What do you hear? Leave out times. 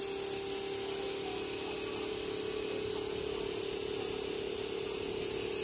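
Nylon zipper coil-forming machine running steadily, a continuous mechanical hum with one constant mid-pitched tone, as plastic monofilament is formed into zipper coil.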